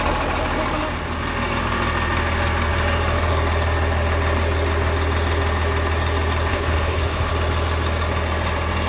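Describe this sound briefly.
Diesel pusher motorhome's engine idling steadily, with a strong low hum. It is running to test the newly replaced heat circulation pump, and the pump is not leaking.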